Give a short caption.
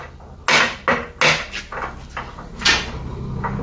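Hammer blows on metal during deep-well pump installation work.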